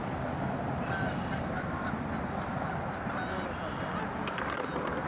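Geese honking, several short calls between about a second and a half and four seconds in, over a steady low rumble. A couple of sharp clicks near the end.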